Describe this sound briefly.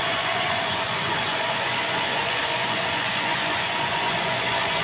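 Sawmill band-saw headrig running steadily with a mechanical clatter.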